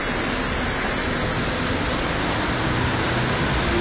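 Steady hiss of rain and tyres on a wet road, with the low running of passing traffic: a bus, auto-rickshaws and motorbikes.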